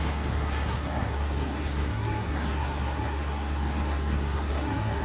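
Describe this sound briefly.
Dive boat's engine droning steadily while the boat runs at speed, under a constant rush of wind and churning water.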